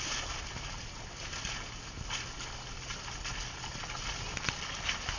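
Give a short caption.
Jeep Wrangler crawling at low speed on a rough, muddy trail: a steady low engine drone under the crunching and crackling of tyres over stones, leaves and mud.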